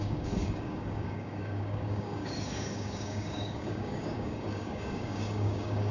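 Loaded double-stack intermodal well cars of a freight train rolling past, a steady rumble and clatter of steel wheels on rail, with thin high-pitched wheel squeals coming and going, clearest around the middle.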